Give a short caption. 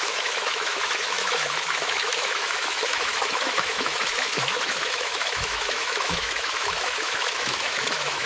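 Shallow creek water running and trickling over a sloping rock slab, a steady, even rush.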